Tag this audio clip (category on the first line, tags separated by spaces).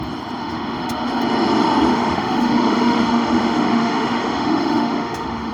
Sound effects > Vehicles
drive tram vehicle